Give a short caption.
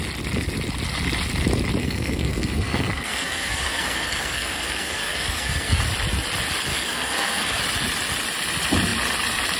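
Wild yamabudō grapes frying in hot oil in a foil pan: a steady sizzle and bubble of the oil, with a few sharp ticks.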